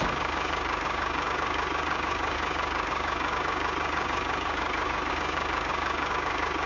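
Tractor engine running steadily with a fast, even chugging beat, fading out near the end. There is a short click about a third of half a second in.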